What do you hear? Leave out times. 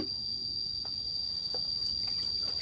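Water sloshing and splashing in a plastic basin as a small snake is rubbed and dunked by hand, in a string of short irregular splashes. A steady high-pitched insect trill runs under it.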